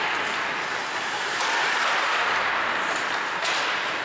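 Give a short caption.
Ice hockey play: steady scraping of skate blades on the ice.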